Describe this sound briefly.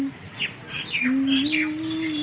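Birds chirping in short, sharply falling calls, several times, over a slow tune of long held low notes that changes pitch in small steps; the held notes are the loudest sound.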